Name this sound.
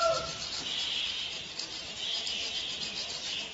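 rooster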